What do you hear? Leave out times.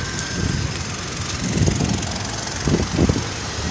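Steady noise of car traffic on a congested city street.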